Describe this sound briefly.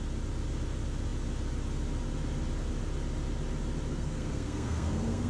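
Isuzu Crosswind's warmed-up engine running steadily and loud, with an even low rumble, as it is run for testing after the differential carrier bearings were replaced.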